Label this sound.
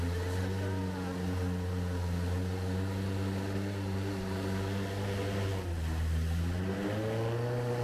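boat engine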